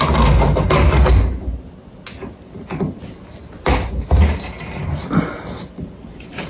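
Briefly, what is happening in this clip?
Hand screwdriver driving the screws that hold a chandelier's canopy to the ceiling, with scattered clicks, scrapes and knocks as the canopy and screws are handled.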